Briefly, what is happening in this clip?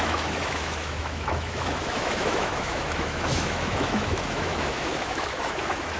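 Water sloshing and splashing as elephants roll and wallow in a muddy waterhole, with wind noise on the microphone.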